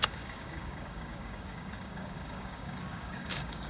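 Distant road traffic heard as a steady low rumble. A sharp click comes just after the start, and a short hiss about three and a half seconds in.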